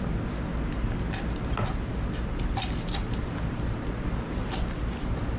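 A knife cutting through a raw chicken's thigh on a plastic cutting board: scattered light clicks and taps of the blade and joint, with sharper ones about one and a half and two and a half seconds in, over a steady low hum.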